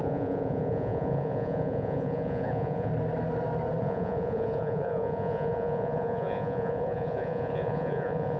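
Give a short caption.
Several dirt-track race car engines running steadily at low revs, their pitches drifting slowly up and down as the cars idle and circle.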